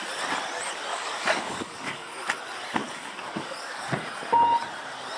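Radio-controlled race cars running on the track: a steady whirring hiss with scattered clicks and knocks, and one short beep about four and a half seconds in.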